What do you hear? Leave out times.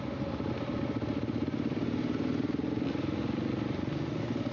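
Dual-sport motorcycle engine running steadily under way, its pitch rising and dipping slightly with the throttle.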